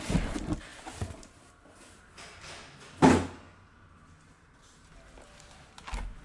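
Handling noises as a cardboard shipping case and shrink-wrapped aluminium card briefcases are moved about on a table: rustling and light knocks, with one loud thump about two and a half seconds in and a softer knock a few seconds later.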